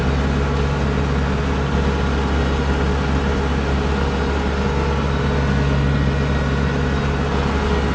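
Kubota Grand L4760 tractor's diesel engine running steadily under load while driving its front-mounted snowblower through snow, heard from inside the cab as a constant low drone.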